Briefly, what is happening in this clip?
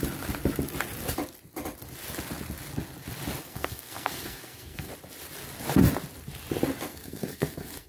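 Crumpled brown kraft paper packing and plastic bags rustling and crinkling as produce is taken out of a cardboard shipping box.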